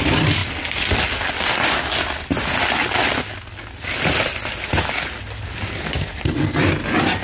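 Blue plastic pallet cover and clear stretch wrap crinkling and rustling in irregular bursts as they are sliced with a box cutter and pulled back off the boxes.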